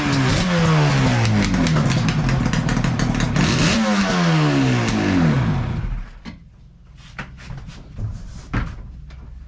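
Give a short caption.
Motorcycle engine revved in several rising and falling blips.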